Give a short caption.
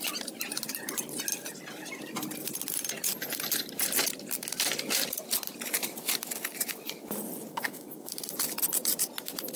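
Bricklayer's steel trowel scraping wet mortar and tapping bricks down into their bed: irregular sharp clicks and scrapes.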